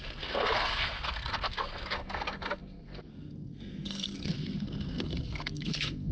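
Hand ice auger grinding through lake ice, with a dense scraping rush about half a second in. After a short lull, from about halfway, a perforated metal ice scoop scrapes and clinks as it lifts ice chips and water out of the freshly drilled hole.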